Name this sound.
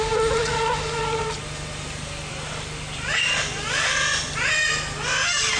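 flying insect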